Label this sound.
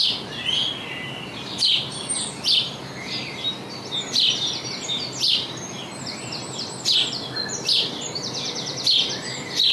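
pencil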